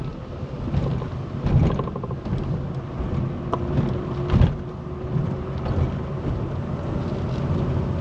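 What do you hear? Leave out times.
Car driving over a rough concrete-slab road, heard from inside the cabin: a steady low rumble of tyres and engine with frequent knocks and jolts from the uneven surface.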